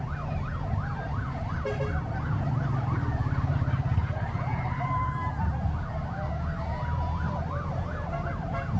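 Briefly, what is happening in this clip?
Emergency-vehicle siren sounding a rapid rising-and-falling yelp, over a steady low rumble.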